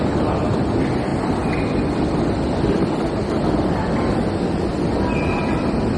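Steady low ambient rumble with no distinct events, the kind of street or transit background heard while walking.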